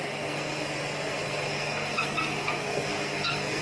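Marker squeaking on a whiteboard in a few short, faint chirps about two seconds in and again near three and a half seconds, as bullet points are drawn, over a steady low hum.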